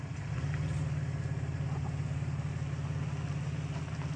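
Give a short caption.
Steady low engine hum, like a motor vehicle running close by.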